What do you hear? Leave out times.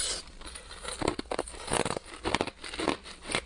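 Hard clear ice being chewed close to the microphone.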